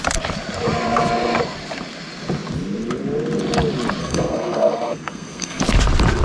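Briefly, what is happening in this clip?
Baitcasting reel being wound, its gears whirring in uneven spells that rise and fall in pitch.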